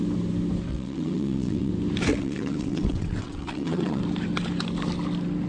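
A steady motor hum over a low wind rumble on the microphone, with scattered clicks and knocks from handling the baitcasting rod and reel.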